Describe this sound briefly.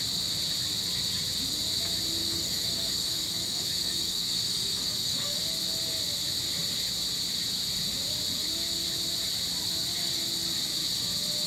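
Dusk chorus of tropical insects, crickets among them: a steady, unbroken high-pitched trilling in several layers. Faint distant calls are heard beneath it for a while mid-way.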